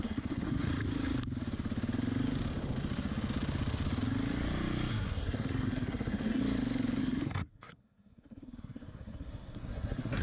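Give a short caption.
Single-cylinder four-stroke enduro motorcycle engine running under changing throttle while riding, its pitch rising and falling.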